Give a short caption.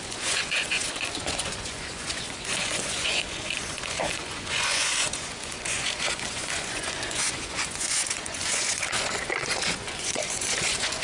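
Water trickling and splashing, with scattered light knocks and clicks.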